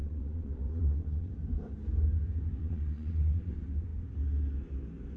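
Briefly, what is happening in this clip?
Steady low rumble of background noise.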